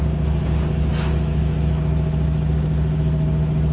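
Feeler VMP-40A CNC vertical machining center running through a demonstration program, giving a steady low machine hum with a few held tones. There is a brief hiss about a second in.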